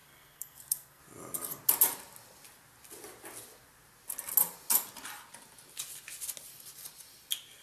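Half-dollar coins clicking and clinking against one another as they are handled and stacked by hand, in scattered short clicks that come thicker near the end.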